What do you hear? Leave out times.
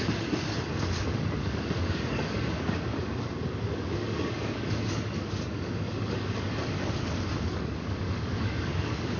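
Double-stack intermodal freight train's well cars rolling past close by: a steady rumble of steel wheels on rail.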